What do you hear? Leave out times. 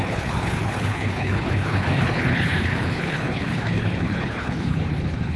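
Steady hum of motor vehicle engines, swelling and fading as traffic passes.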